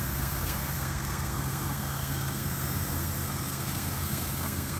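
Steady low hum of an idling engine, with one sharp click near the end.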